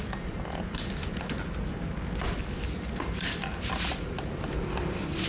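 Plastic parts of a cordless vacuum being handled and fitted back together: a series of sharp clicks and knocks, the loudest about two seconds in, over a low steady background hum.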